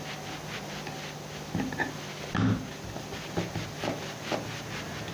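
Wooden rolling pin rolling out dough on a round wooden board, with soft repeated rolling strokes and a louder wooden knock about two and a half seconds in.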